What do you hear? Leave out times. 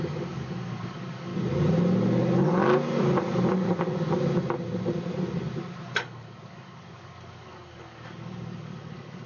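2013 Ford F-150's 5.0 V8 (Coyote) through a 2.5-inch dual exhaust with a Magnaflow X-pipe, Dynomax bullet mufflers and turndown tips, extremely loud.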